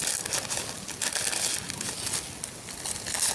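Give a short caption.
Scissors snipping through a stack of tissue paper in short, irregular cuts, the paper rustling and crinkling as it is held and turned.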